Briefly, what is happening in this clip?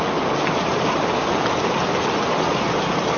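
Steady rain falling: an even hiss of rain with scattered drop splashes.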